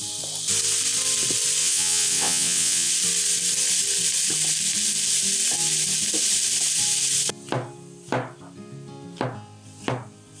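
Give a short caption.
Chopped onion sizzling in hot olive oil in a frying pan as it is stirred.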